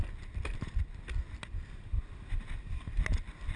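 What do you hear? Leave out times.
Wind buffeting a chest-mounted action camera's microphone over the low rumble and rattle of a bicycle riding on paved streets.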